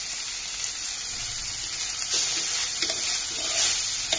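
Coconut oil and curry leaves sizzling in a clay pot of taro-stem and coconut thoran, a steady hiss. From about halfway a metal spoon stirs and scrapes through the mix, making several short scrapes against the pot.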